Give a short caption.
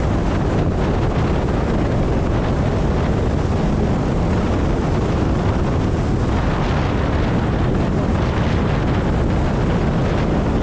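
Wind buffeting the microphone at highway speed, about 65 mph on an electric motorcycle: a loud, steady rush with a heavy low rumble and no engine note, swelling briefly a few times.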